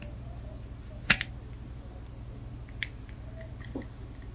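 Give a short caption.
Sharp metallic clicks and ticks from an aluminium individual throttle body being handled while its throttle lever is refitted.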